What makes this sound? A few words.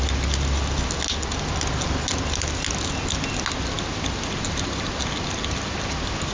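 hedgehog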